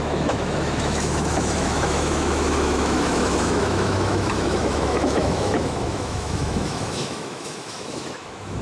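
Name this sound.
tram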